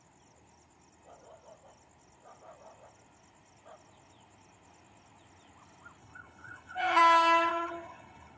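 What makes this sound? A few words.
train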